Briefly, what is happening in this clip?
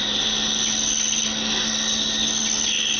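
Pegas bandsaw with a narrow number 9 blade running and cutting a small block of buckeye, its motor humming steadily under a high hiss of blade through wood.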